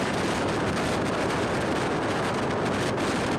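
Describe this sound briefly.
Wind buffeting the microphone of a phone carried on a moving motorcycle: loud, steady wind noise with no letup.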